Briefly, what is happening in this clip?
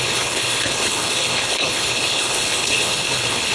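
Small screwdriver turning a self-tapping screw into a plastic model engine part: a few faint, scattered clicks.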